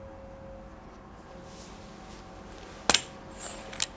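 Sharp mechanical clicks from handling a spring-powered break-barrel air rifle and its gun-mounted lamp: a loud double click about three seconds in, then two lighter clicks near the end.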